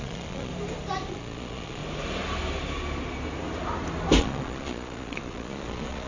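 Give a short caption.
Steady low background rumble with faint distant voice-like sounds, and small clicks of a metal wristwatch case being handled on the bench.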